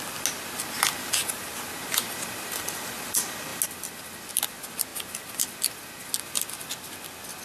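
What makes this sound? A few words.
paper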